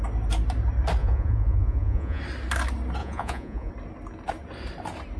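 Irregular light clicks and taps, about eight over a few seconds, as fingers seat 30-pin SIMM memory modules into their sockets on an Atari STE motherboard.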